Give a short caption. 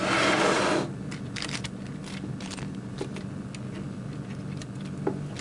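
Scattered clicks and rattles of handling.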